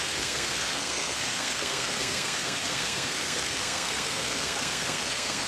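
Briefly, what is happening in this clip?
Waterfall pouring down a rock face into a pool, a steady, loud rush of falling water that does not change.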